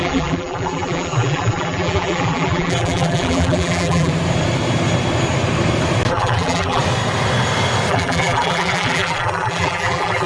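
Engine of a parked twin turboprop airliner running steadily on the apron: a loud steady rush with a thin steady whine over it.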